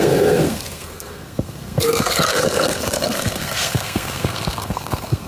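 A backpacking canister stove's burner hisses steadily and is shut off about half a second in. Then boiled water is poured from a metal camp pot into an insulated steel tumbler, filling it, with small ticks throughout.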